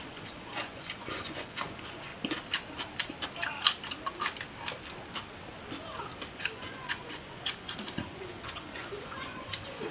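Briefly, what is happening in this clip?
Eating rice and curry by hand from a steel plate: fingers squishing and mixing the food on the metal, with chewing and lip smacks. The sound comes as irregular small clicks and smacks.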